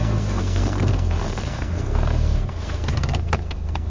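Low engine and drivetrain rumble inside the cabin of a Toyota Land Cruiser Prado (LC120) moving over rough sandy ground, easing off a little before three seconds in. Then comes a quick cluster of creaks and knocks from the body and interior as the vehicle pitches.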